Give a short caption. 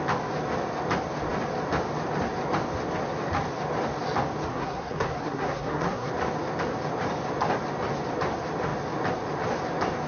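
Motorized treadmill running, with a steady motor and belt whine under a runner's quick, even footfalls striking the belt.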